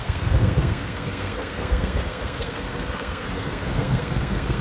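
Heavy rain falling steadily, with low rumbles of thunder about half a second in, around two seconds and again around four seconds.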